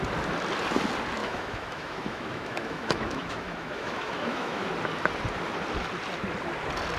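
Sailboat under sail, running downwind: steady rush of water along the hull and waves, with wind buffeting the microphone, stronger near the end. A few short clicks are heard over it.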